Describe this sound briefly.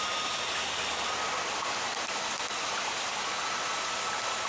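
Steady high-pitched hiss of outdoor ambience, with faint high tones that come and go and a few soft clicks.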